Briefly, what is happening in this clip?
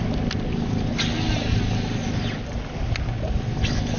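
Heavy rain pouring onto the river and the boat: an even hiss with many scattered sharp taps of drops, over a steady low hum from the boat.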